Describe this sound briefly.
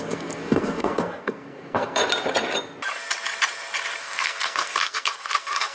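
Busy, rapid clicking, tapping and rattling of small plastic and aluminium parts and a screwdriver being handled while a 3D-printer frame is put together.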